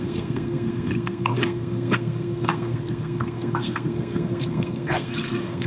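A person chewing a mouthful of shrimp fried rice: faint, scattered small clicks of chewing over a steady low hum.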